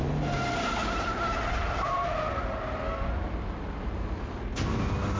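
Car accelerating hard with its tyres squealing in long wavering tones over engine and road noise. About four and a half seconds in, a sudden fresh burst of tyre squeal and engine noise cuts in.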